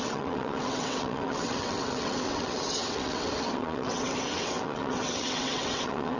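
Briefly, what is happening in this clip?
Wood lathe running with a steady hum while a chisel scrapes the spinning wooden spindle.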